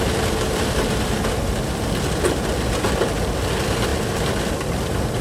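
Swollen stream rushing over a low stone weir, with wind gusting through the trees and buffeting the microphone in a steady, rumbling noise.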